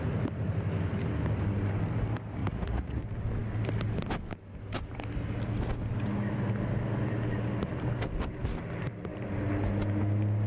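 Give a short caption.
Engine running steadily with a low, droning hum, under a constant outdoor noise, with a few abrupt changes where the footage cuts between shots.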